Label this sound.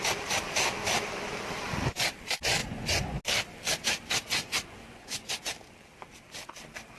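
spray can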